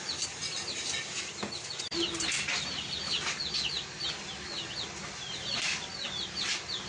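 Chicks peeping over and over in short, high, falling notes, with a few faint sharp clicks among them.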